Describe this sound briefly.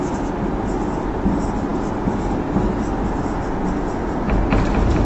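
Marker pen writing on a whiteboard: faint, short, intermittent strokes over a steady low room hum.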